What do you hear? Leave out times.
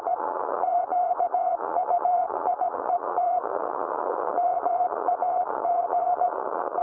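Morse code (CW) from the DK0WCY aurora beacon, received on the 80-metre band as a keyed beeping tone of dots and dashes over steady shortwave band hiss. It is sending part of its solar report, "SUN QUIET MAGNE…". A fainter, unbroken tone from another signal sits slightly higher in pitch.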